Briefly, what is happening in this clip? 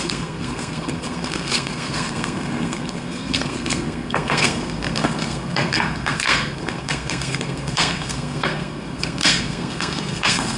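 A sheet of paper being folded by hand.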